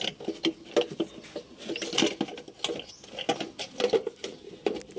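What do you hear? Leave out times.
Hard plastic air-cleaner cover being pushed and worked onto its housing over a new paper filter element.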